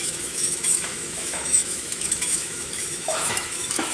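Wire whisk stirring a pot of boiling liquid, its wires clinking and scraping against the inside of the stainless steel pot in quick, irregular strokes.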